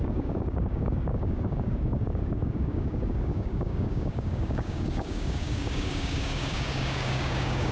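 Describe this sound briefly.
Wind buffeting the microphone of a bass boat running fast across the river, with the rush of water and the outboard underneath in steady, gusty noise.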